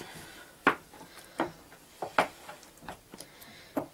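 A spoon knocking against the bowl of ground tomatoes, about six sharp, irregular clicks and taps, the loudest about a second in.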